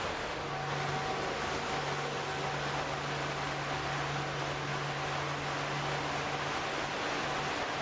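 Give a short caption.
Steady, loud rumble of vehicles and machinery in a ship's steel vehicle deck.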